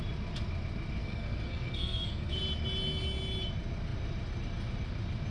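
Stopped traffic of idling motorbikes and scooters, a steady low rumble, with high-pitched vehicle horns beeping a few times about two to three and a half seconds in.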